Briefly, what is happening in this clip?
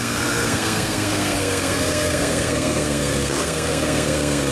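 A BMW flat-twin racing motorcycle engine, heard from onboard at full race pace. It revs up and drops back over and over as it accelerates out of corners and shifts gears, and briefly goes quiet a few times as the throttle is shut, over a steady rush of wind.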